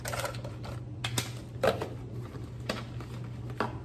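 A plastic ricotta cheese tub being handled: about half a dozen short, light clicks and taps at uneven intervals, over a low steady hum.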